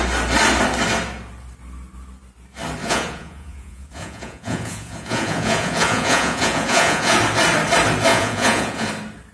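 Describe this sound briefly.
Tenon saw cutting across a wooden strip by hand, in quick, even back-and-forth strokes. The strokes break off briefly a few times.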